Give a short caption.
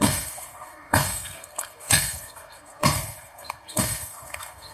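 A small axe chopping into a thin eucalyptus trunk.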